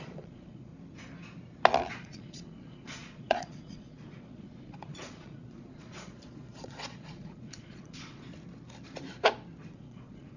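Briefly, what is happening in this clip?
Kitchen knife cutting food on a cutting board: irregular light taps of the blade on the board, with a few sharper knocks scattered through, over a steady low hum.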